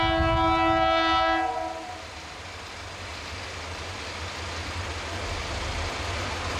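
Diesel locomotive air horn sounding one blast of about two seconds, several notes together as a chord, followed by the low rumble of the train, slowly growing louder.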